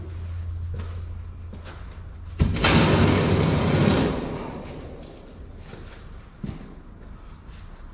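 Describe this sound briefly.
Heavy work noise echoing in a large steel hall.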